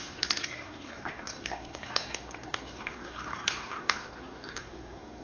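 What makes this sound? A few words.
pouring drink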